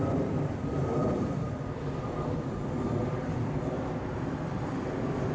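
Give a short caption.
Airliner's engines running with a loud, steady rumble as the plane passes.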